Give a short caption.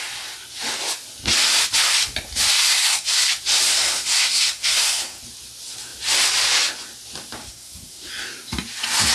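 Terrycloth towel rubbing over skin and stubble, drying the face and head after a wet shave.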